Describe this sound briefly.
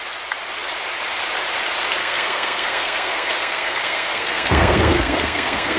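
Steady rain falling.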